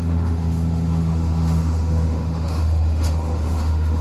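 An engine running with a steady low drone, unchanging in pitch, with a few faint ticks about three seconds in.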